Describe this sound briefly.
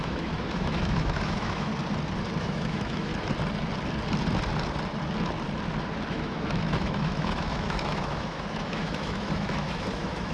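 Lego train's small electric motor running and its wheels rattling along plastic track, picked up by a camera riding on the train.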